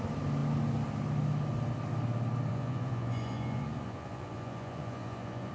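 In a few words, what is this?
machine rumble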